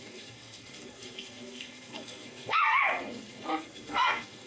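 A dachshund puppy giving three high-pitched yelps. The first, just past the middle, is the loudest and longest and wavers in pitch. The other two are short and come close together.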